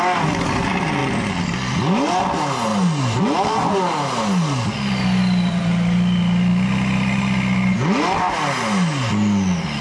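McLaren 675LT Spider's twin-turbo V8 revving: four quick throttle blips, each rising and falling in pitch, then the engine held at a steady pitch, with one more blip about eight seconds in.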